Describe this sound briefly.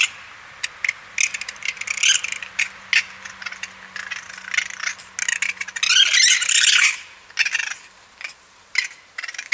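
Two raccoons squabbling.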